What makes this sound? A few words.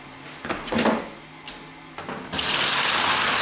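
pouring water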